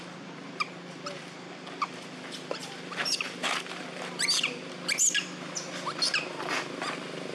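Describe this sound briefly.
A few short squeaky calls that rise and fall in pitch, typical of young macaques.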